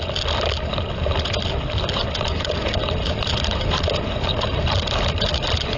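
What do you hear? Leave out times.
Carbon 29er mountain bike ridden fast over a dirt trail: a steady rumble and hiss of tyres and rushing air, broken by frequent clattering knocks as the bike goes over bumps.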